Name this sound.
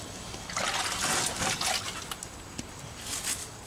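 sponge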